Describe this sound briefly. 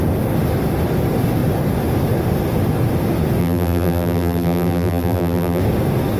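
Steam venting from a ruptured underground steam pipe, a loud, steady rush of noise like a jet engine that holds unchanged throughout.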